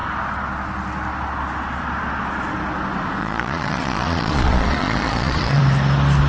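Straight-piped Caterpillar 6NZ (3406E) inline-six diesel of a Kenworth W900L truck approaching, its low exhaust drone at a steady pitch growing louder over the last couple of seconds as it nears.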